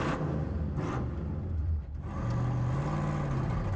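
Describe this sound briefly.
Gremlin's 500-cubic-inch Cadillac V8 revved in uneven blips and swoops.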